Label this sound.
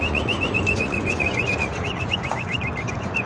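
bird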